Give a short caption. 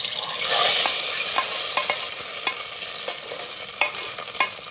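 Hot oil tempering of fried garlic, dried red chillies and curry leaves poured into tamarind dal, sizzling.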